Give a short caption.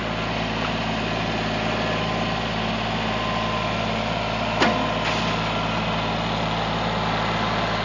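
Kubota L3301 tractor's three-cylinder diesel engine running steadily while working rough ground.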